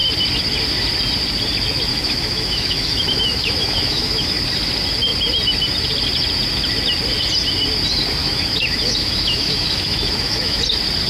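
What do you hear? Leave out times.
Many birds chirping and calling in short scattered notes over a steady, high-pitched insect drone.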